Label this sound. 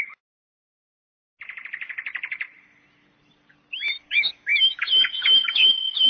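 birdsong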